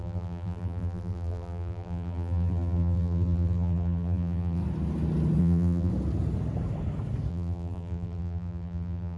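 SUVs and pickup trucks driving in a line around a damp dirt race track to pack the surface, their engines and tyres running steadily. The sound swells as one vehicle passes close about five to six seconds in.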